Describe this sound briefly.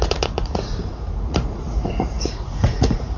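Irregular light clicks and knocks from hands and parts being handled in a car's engine bay, over a faint low rumble.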